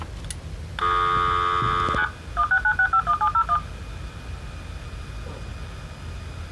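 US Robotics 56K modem dialing out through its speaker: a couple of faint clicks as it goes off hook, about a second of steady dial tone, then a quick run of about ten touch-tone (DTMF) beeps as it dials the number. Faint line hiss follows, with a short low tone near the end as the call goes through.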